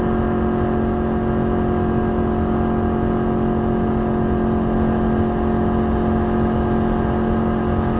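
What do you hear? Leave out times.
Stock car's V8 engine running at racing speed, heard from inside the cockpit: a loud, steady drone that holds one pitch throughout.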